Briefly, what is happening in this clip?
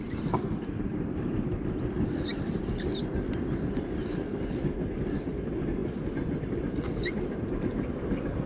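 Wind rumbling on the microphone, with short high bird chirps a few times.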